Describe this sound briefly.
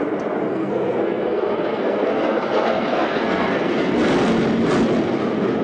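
The twin jet engines of a Sukhoi Su-35 fighter give a loud, steady roar as it manoeuvres.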